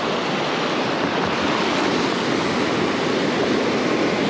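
Ocean surf breaking and washing on the shore, a steady rushing noise.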